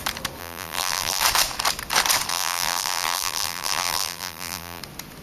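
Plastic 3x3 Rubik's cube being turned by hand: a rapid run of clicking and clacking layer turns that dies away about four seconds in.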